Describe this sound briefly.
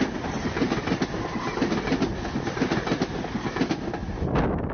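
SEPTA electric multiple-unit commuter trains passing on the rails. A GE Silverliner IV fades away.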